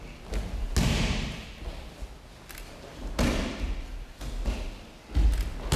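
Aikido breakfalls: people thrown onto the white canvas-covered mats land with heavy thuds, about four of them, each followed by a brief rustling smear. The heaviest come about five and five and a half seconds in.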